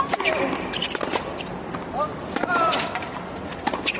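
Tennis point on a hard court: sharp pops of racquet strings striking the ball and the ball bouncing, beginning with a serve, with short squeaks of shoes between the shots.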